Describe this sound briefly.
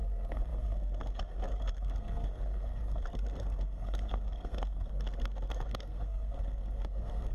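Wind buffeting an action camera's microphone during a fast mountain-bike descent: a loud, steady low rumble, with the tyres rolling over the dirt trail and the bike rattling in many short clicks.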